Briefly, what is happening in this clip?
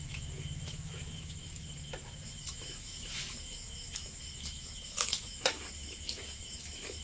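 Eating sounds: scattered sharp crunches and cracks of crisp puri shells being broken open and bitten, with chewing in between.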